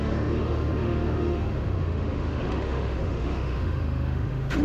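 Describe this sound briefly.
ATV engine running under throttle, its pitch rising and falling as the rider speeds up and eases off.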